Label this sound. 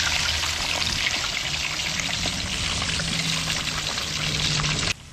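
deep frying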